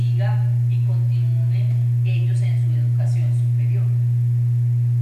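A loud, steady low hum: one unchanging pure tone that fills the recording, with a woman's speech into a handheld microphone heard faintly beneath it.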